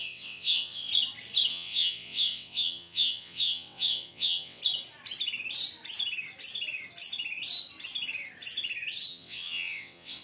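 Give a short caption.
Long-tailed shrike (cendet) singing: rapid runs of short, sharp repeated chirps and slurred notes.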